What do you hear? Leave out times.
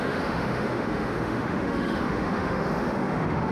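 Outdoor street ambience.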